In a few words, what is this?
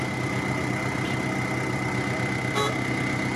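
car engine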